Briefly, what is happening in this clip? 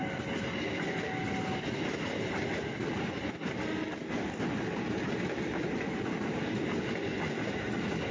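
A level-crossing alarm alternates between two tones.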